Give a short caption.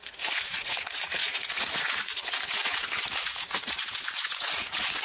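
Plastic shrink wrap crinkling and tearing as it is peeled off toy capsule balls by hand.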